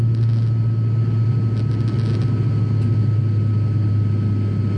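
Turboprop airliner's engine and propeller heard from inside the cabin while climbing after takeoff: a loud, steady drone with a deep hum and a faint thin whine above it.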